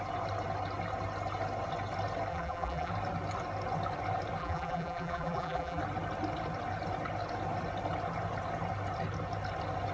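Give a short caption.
LG TurboWash front-loading washing machine taking in water for the final rinse.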